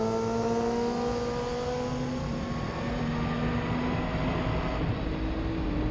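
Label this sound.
electric motorcycle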